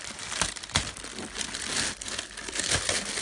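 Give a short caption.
Thin black plastic shipping bag crinkling and rustling as it is grabbed and pushed around.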